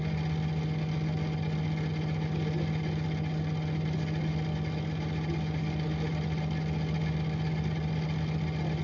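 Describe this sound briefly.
2006 Orion VII diesel-electric hybrid transit bus running steadily, heard from inside the bus: a constant low engine tone that holds the same pitch throughout, with no revving.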